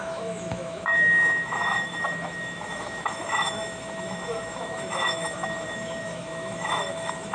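Hand-held metal singing bowl ringing faintly with a steady tone, struck with a wooden mallet about a second in, which adds a brighter ringing note. After the strike the mallet is worked around the rim, making a few faint brief touches against the metal.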